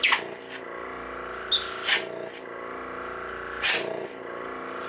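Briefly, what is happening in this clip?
Small twin-cylinder oilless piston air compressor running with a steady hum, with several brief sharp noises over it. It has just been rebuilt, and it runs with no squeaks or air leaks heard while it builds pressure.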